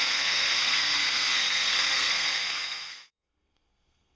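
Power drill with an 11/64-inch bit drilling off the head of a 3/16-inch pop rivet on a mast spreader bracket. It runs steadily, then winds down and stops about three seconds in.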